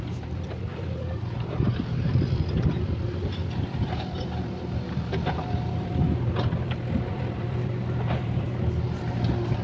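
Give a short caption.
Diesel engine of a backhoe loader running steadily at work, with scattered clicks and knocks over the low hum.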